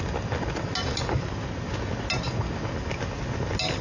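A thin metal utensil stirring chicken wings in bubbling sauce in an enamel pot, clinking against the pot a few times, the loudest clink near the end, over a steady low background.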